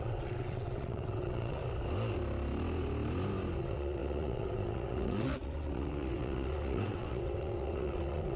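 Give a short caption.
Motocross bike engine running hard.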